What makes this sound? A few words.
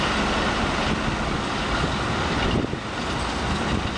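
construction machinery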